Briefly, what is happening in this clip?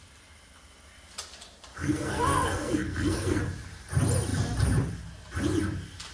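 CNC mill's Z-axis stepper motor whining as the spindle head jogs down.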